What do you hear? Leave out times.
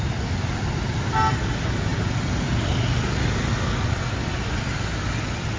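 City street traffic: a steady rumble of passing vehicles, with a short horn toot now and then.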